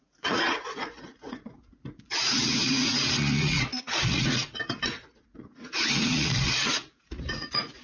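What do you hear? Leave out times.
Metal-on-metal clicks and scraping as a steel marking gauge, scriber and round steel tube are handled on a steel welding table.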